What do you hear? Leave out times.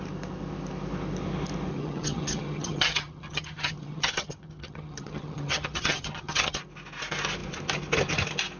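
Box-cutter blade scraping and nicking the white insulation off the copper core of an RG6 coaxial cable: an irregular run of sharp clicks and scrapes with short pauses, over a steady low hum.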